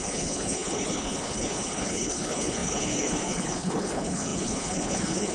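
Steady shopping-mall background noise: an even hum and hiss with no distinct events.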